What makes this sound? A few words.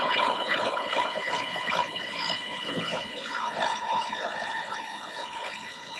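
air ratchet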